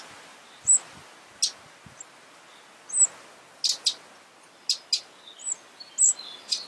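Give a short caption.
Eurasian wren nestlings begging at the nest: short, very high-pitched cheeps in irregular runs.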